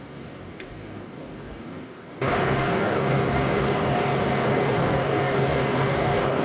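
A few faint clicks of parts being handled, then, about two seconds in, a Ford F-150 engine cuts in idling steadily, with the new alternator charging at about 14 volts.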